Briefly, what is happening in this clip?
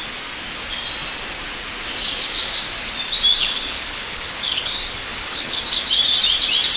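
Weaver birds chattering: a busy run of short chirps and buzzy, sizzling trills that come in quick spells with short pauses between them, over a soft steady hiss.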